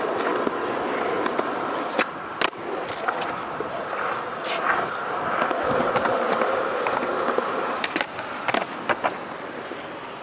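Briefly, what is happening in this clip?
Skateboard wheels rolling over concrete and pavement.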